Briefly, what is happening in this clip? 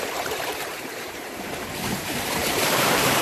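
Sea waves washing against a rocky shore.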